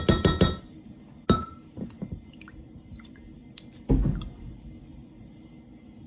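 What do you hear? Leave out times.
A sauce bottle tapped against the rim of a glass measuring cup to shake out the last of the hoisin sauce: a quick run of about six sharp clinks.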